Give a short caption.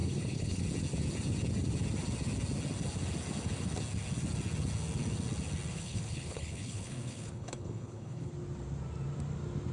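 Loud wind rumble on the microphone of a phone mounted on a moving bicycle's handlebars, mixed with motorcycle engines running nearby.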